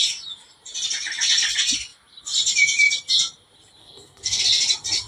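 Many sparrows chirping together in dense, overlapping bouts of high chatter, four bouts with short gaps between them, with one short clear whistled note about two and a half seconds in.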